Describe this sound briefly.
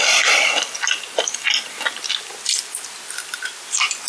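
Close-miked mouth sounds of chewing a soft layered watermelon jelly slice coated in sour gel: irregular wet smacks and sharp little clicks.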